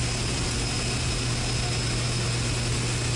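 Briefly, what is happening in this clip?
Propeller aircraft engine droning steadily and loudly, heard from inside the cabin at the open jump door, with a constant rush of wind through the doorway.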